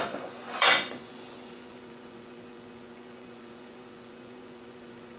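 A soft knock, then a sharper light clink about half a second in, then a faint steady electrical hum.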